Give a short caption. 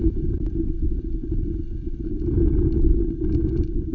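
Wind buffeting the nest camera's outdoor microphone: a heavy, gusting low rumble that rises and falls.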